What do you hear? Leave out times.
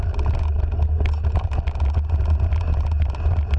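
Wind buffeting the handlebar-mounted action-camera microphone as a bike rides a bumpy dirt singletrack, with the bike rattling over the bumps.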